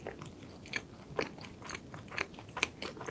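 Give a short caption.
Close-miked biting and chewing of a crisp, flaky mini croissant: a continuous, irregular run of sharp crunches and crackles as the layered pastry breaks up.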